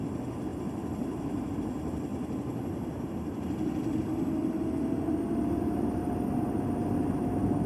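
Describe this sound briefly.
Turbine helicopter starting up.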